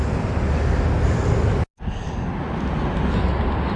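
Steady outdoor background of road traffic rumble, with no distinct single event. About two seconds in it drops out to silence for a split second, then carries on the same.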